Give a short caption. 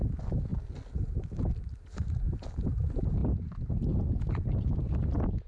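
Wind buffeting the camera microphone in uneven gusts, with scattered knocks and scuffs from handling and footsteps on rock.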